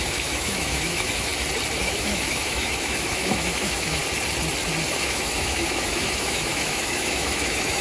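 Onions, tomatoes and green peppers sizzling in hot oil in a metal pot, a steady hiss that cuts off suddenly near the end.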